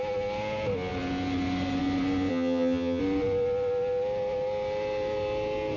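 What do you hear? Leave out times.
2015 Yamaha R1 race bike's inline-four engine at full throttle, pitch climbing with sudden drops at each quick upshift.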